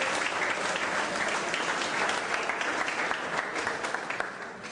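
A crowd applauding, many hands clapping together, dying down near the end.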